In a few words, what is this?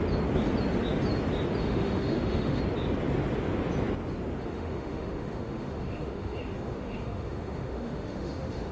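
birds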